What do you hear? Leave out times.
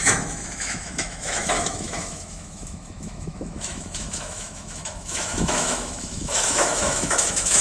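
Caterpillar 140GC motor grader at work on a road.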